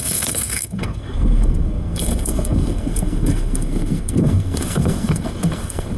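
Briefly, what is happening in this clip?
Car keys jangling and clicking in a Peugeot's ignition lock as the key is turned.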